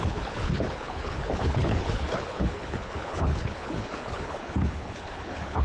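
Rushing water of a shallow river rapid, with wind buffeting the microphone in irregular low gusts.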